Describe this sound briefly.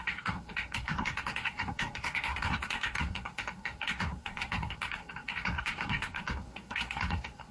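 Fast, continuous typing on a Jelly Epoch gasket-mounted custom mechanical keyboard with lubed Durock POM linear switches, a PC plate and case foam.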